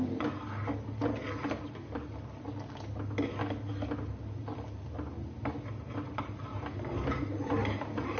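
Steel ladle stirring boiling sugar syrup in a non-stick pan, clicking and scraping against the pan at irregular moments, over a faint steady low hum.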